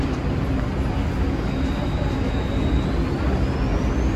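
Subway train running with a steady low rumble, over which a thin high whine holds steady and then climbs in pitch from about two and a half seconds in, as the train picks up speed.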